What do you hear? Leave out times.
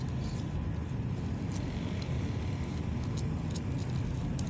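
Toothbrush bristles scrubbing a rusty metal spoon handle: short, irregular scratchy clicks over a steady low background rumble.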